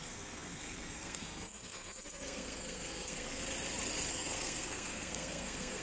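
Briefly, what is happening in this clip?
Steady low rumble of vehicles.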